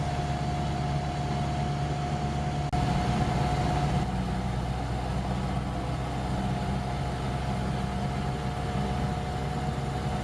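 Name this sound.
car engine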